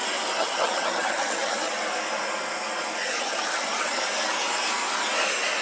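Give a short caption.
Handheld butane torch flame hissing steadily as it is passed over wet acrylic pour paint to pop air bubbles.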